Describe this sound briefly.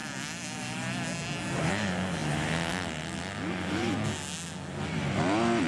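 Dirt bike engines racing on a dirt track, several at once, their pitch rising and falling as the riders rev up and back off.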